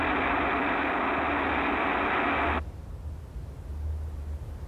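A rocket motor firing: a steady, loud rush of noise that cuts off abruptly about three seconds in, leaving a low hum. It is heard through an old, narrow-band film soundtrack.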